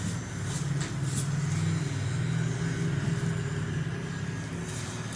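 Electric tattoo machine running with a steady low buzz.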